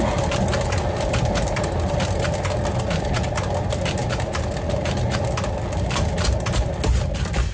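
Paint-pouring spinner turning with a canvas on it, making a steady rattling whir of rapid clicks as it spins, which stops shortly before the end as the spin comes to rest.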